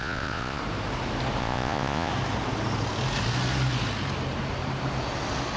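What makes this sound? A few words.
siren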